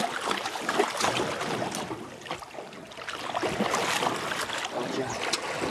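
Irregular splashing and sloshing of water as a hooked yellowtail kingfish thrashes at the surface beside the boat while it is grabbed by hand. There is a quieter lull about halfway through.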